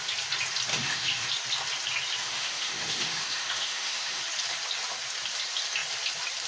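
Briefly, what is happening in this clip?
Parboiled potato fries frying in hot oil in a pan, a steady sizzle with many small crackles.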